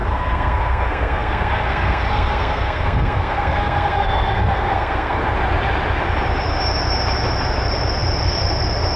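ČD class 749 diesel locomotive and its passenger coaches running past, a steady engine rumble and rolling noise. A high, thin wheel squeal sets in about two-thirds of the way through as the train leans into the curve.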